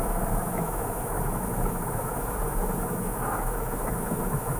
Bonaforth, Grabeland, Deutschland - BonaforthFence160718
2 piezo discs attached on wires of a fence. Blades of grass moved by the wind touching the wires, vibrations and something which sounds like the call of an animal. Recorded on a SoundDevices 702 with the use of HOSA MIT-129 transformers. #WLD2016
Hann. Münden, Germany